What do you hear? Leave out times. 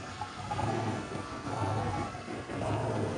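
Turbocharged pickup truck's engine held at high revs during a burnout.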